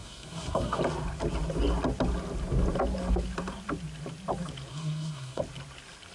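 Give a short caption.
Irregular knocks, clicks and rustling of fishing gear being handled aboard a kayak.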